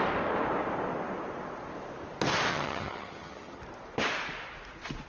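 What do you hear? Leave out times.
Cobra 3 BP 4 black-powder firecrackers going off: a series of sharp bangs, each ringing on in a decaying echo among the trees.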